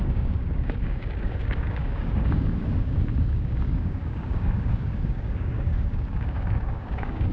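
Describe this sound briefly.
Wind buffeting a helmet-mounted action camera's microphone while riding a mountain bike on a dirt track, with a low, steady rumble from the tyres and a few scattered light clicks and rattles.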